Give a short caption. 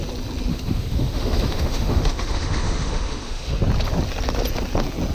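Wind buffeting the camera microphone over the rumble of mountain-bike tyres rolling fast down a dirt trail, with scattered clicks and knocks from the bike over bumps.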